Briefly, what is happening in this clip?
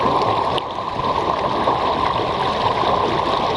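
Water rushing and splashing along an open water-slide flume as a rider slides feet-first down it.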